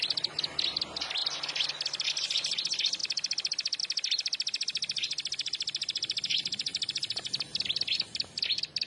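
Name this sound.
prinia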